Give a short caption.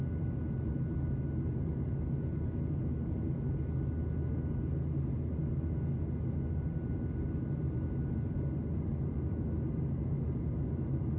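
Cabin noise of a Boeing 737 MAX 8 climbing after takeoff. Its CFM LEAP-1B turbofans run steadily at climb power, heard as a low, even rumble and rush of air with a faint steady high hum over it.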